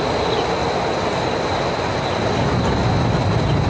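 Outdoor background with an insect's steady, high-pitched drone over faint low noise.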